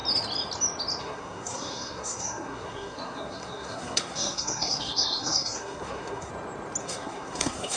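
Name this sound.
songbird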